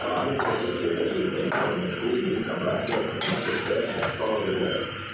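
A few sharp clinks of metal kitchenware, steel pan and utensil knocking together, the loudest about one and a half seconds in, over a faint murmur of voices.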